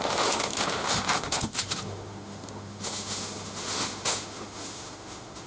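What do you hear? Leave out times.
Thin printing paper crinkling and rustling as it is handled over an inked wood-engraving block, in two spells.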